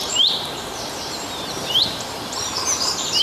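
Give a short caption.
Small songbirds chirping.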